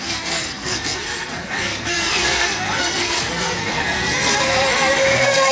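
Radio-controlled off-road cars' motors whining as the cars race round the track, the pitch rising and falling with the throttle. The sound grows louder towards the end, with a held high whine in the last second or so.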